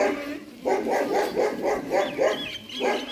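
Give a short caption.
Goats bleating.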